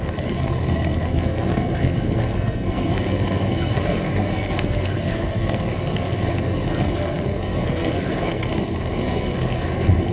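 Heavy rain drumming on a car's roof and windscreen, heard from inside the cabin as a loud, dense, unbroken hiss with a low rumble of the moving car underneath.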